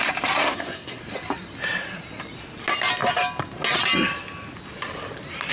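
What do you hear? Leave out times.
Steel shovel scraping into a campfire's bed of hot stones and embers and tipping the stones into an earth pit. Sharp clinks and knocks of stone on stone and on the shovel blade come in several bunches.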